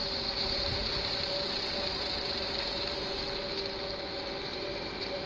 Sound effects > Vehicles
tampere bus16
bus passing by near Tampere city center
vehicle, bus, transportation